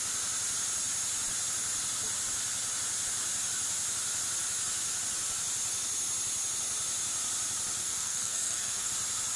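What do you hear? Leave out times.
Large vertical band saw running as a white teak (gmelina) plank is fed through the blade, cutting it lengthwise: a loud, steady high whine over a hiss.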